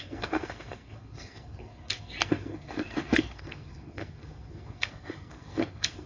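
A man chewing a mouthful of bamboo-shoot salad and steamed pig's face close to the microphone, with scattered short wet mouth clicks and bites.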